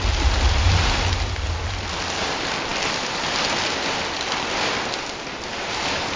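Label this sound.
plastic sheeting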